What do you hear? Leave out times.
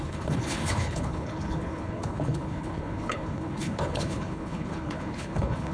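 Irregular clinks and knocks as a scoop and bowl strike a wire-mesh rabbit cage.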